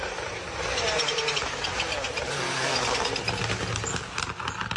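Rally car engine revving hard as the car slides across an icy stage, with a rapid crackle of pops over the engine.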